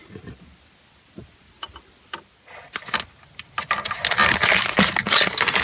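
A few light clicks, then from about four seconds in a dense rustling and crinkling as a small paper parts packet is handled.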